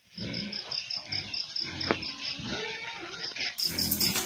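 Cricket chirping faintly in a fast, even pulse of about seven chirps a second, with a single click about two seconds in.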